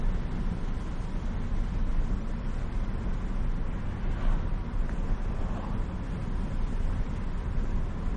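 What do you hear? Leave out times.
Steady rumble of a car driving along a road, heard from inside the car.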